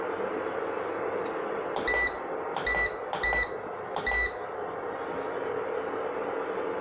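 Induction cooktop control panel beeping four times in quick succession, about two-thirds of a second apart, as its touch buttons are pressed. Each beep is short and pitched, over a steady low hum.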